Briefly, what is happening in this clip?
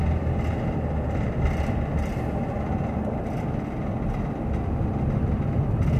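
A car driving, heard from inside the cabin: a steady low rumble of engine and tyres on the road.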